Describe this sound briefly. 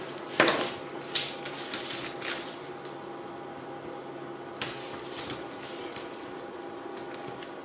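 Hands handling cardstock and small pieces of clear adhesive tape: scattered short rustles and light taps at irregular intervals, over a faint steady hum.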